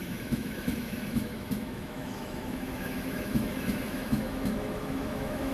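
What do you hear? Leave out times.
ETR 500 Frecciarossa high-speed electric train pulling out and gathering speed past the platform: its wheels click over the rail joints in a quickening rhythm.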